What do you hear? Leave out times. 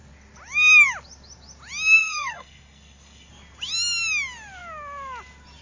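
Very young kittens mewing over and over, each call a high cry that rises and falls in pitch.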